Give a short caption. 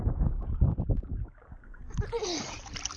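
Pool water splashing and sloshing against a waterproof camera held at the surface.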